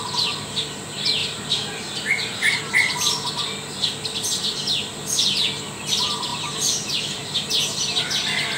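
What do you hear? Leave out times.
Dawn chorus of many small birds chirping continuously in high, quick notes.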